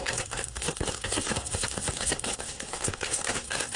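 A deck of tarot cards being shuffled by hand: a quick, irregular run of soft card clicks and flicks.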